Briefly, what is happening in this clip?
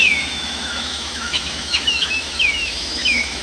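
Several birds calling in the forest: short, sharp chirps and whistled notes, some sliding down in pitch, scattered over a steady high hiss.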